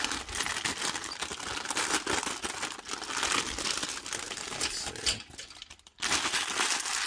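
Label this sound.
plastic bag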